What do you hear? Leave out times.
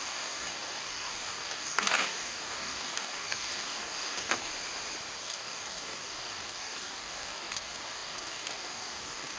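Jungle ambience of steady rushing running water.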